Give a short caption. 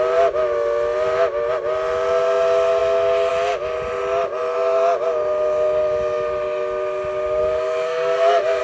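Chime whistle of a Dollywood Express 2-8-2 narrow-gauge steam locomotive, sounding a chord of several notes: a few short toots.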